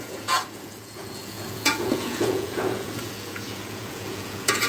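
A metal spoon stirring cauliflower and potato pieces in a metal cooking pot, with a few separate scrapes against the pot and a sharper, ringing scrape near the end. Under it is a faint sizzle of the vegetables cooking in oil.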